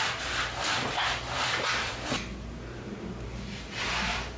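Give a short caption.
Handling sounds.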